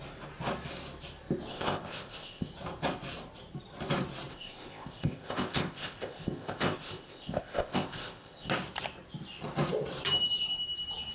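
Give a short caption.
Kitchen knife chopping lemongrass stalks on a wooden cutting board.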